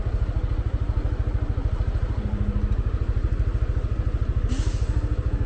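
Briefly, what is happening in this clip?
Yamaha scooter engine idling steadily with a constant low rumble.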